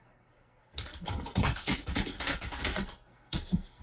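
Typing on a computer keyboard: a quick run of keystrokes beginning about half a second in and lasting a little over two seconds, then one more key press near the end.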